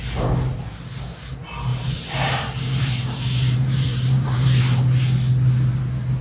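Chalkboard eraser rubbing across a chalkboard in repeated sweeping strokes, wiping off chalk writing, over a steady low hum.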